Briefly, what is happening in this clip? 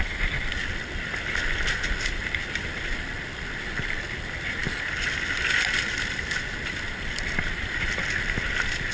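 Orbea Occam mountain bike rolling along a dry dirt singletrack: steady tyre and trail noise with frequent small knocks and rattles as the bike goes over bumps.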